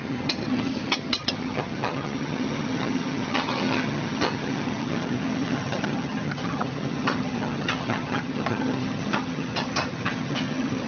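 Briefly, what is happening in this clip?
Metal ladle clanging and scraping against a wok again and again, many sharp irregular strikes, over a steady low rumble from the kitchen.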